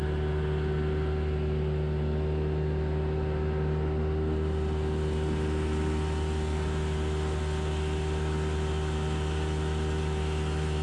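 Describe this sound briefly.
Outboard motor on a Progress motorboat running steadily at speed.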